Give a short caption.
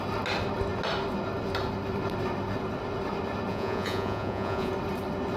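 Metal spoons and forks clinking and scraping against ceramic plates of macaroni.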